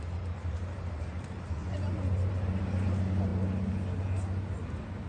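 A steady low hum that grows louder in the middle, with faint background voices beneath it.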